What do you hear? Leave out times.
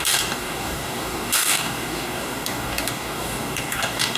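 Hand ratchet clicking in a series of short bursts as nuts with washers are run down onto the oil sump studs of a Turbo Aerovee engine.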